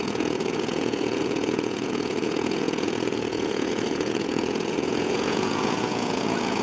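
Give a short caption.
Large radio-controlled Super Constellation model's 35cc two-stroke petrol engines idling steadily on the ground.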